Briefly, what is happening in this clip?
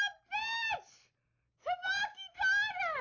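A woman's wordless, high-pitched whimpering wails.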